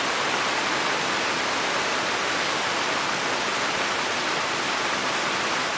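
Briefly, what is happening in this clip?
Crickets trill in a steady, high-pitched chorus over the even hiss of falling rain.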